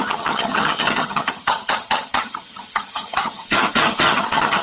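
A metal utensil rapidly scraping and clicking against a non-stick frying pan as egg and chicken curry are stirred, with food frying on high heat underneath. The clatter is densest and loudest about four seconds in.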